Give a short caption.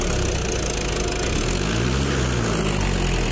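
John Deere 5405 tractor's diesel engine working hard under load, its pitch rising and falling several times as it strains on a tow rope to pull a stuck tractor free.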